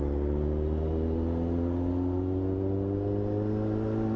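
Motorcycle engine running under steady throttle, its pitch rising slowly and evenly as the bike accelerates.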